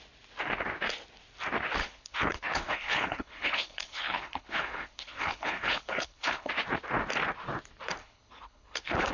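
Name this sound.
fingers on microphone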